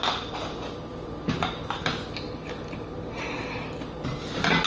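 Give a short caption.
A person chewing green-lipped mussels and rice, with scattered light clicks and knocks of mussel shells and a wooden spoon against dishes.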